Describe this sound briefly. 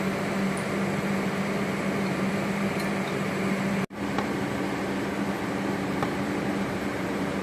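A steady low mechanical hum.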